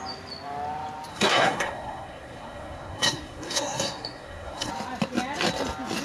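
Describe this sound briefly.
Manual earth auger being worked in garden soil: scraping and grinding as it is twisted into the hole.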